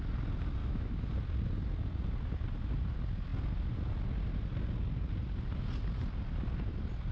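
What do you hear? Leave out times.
BMW F800 GS's parallel-twin engine running at a steady cruise, mixed with wind rush on the microphone as the motorcycle rides along.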